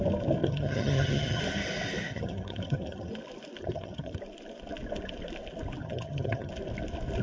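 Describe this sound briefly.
Scuba diver breathing underwater through a regulator: four short hissing inhalations through the demand valve, with long bursts of bubbling exhaust between them.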